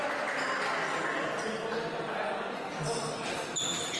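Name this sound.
table tennis ball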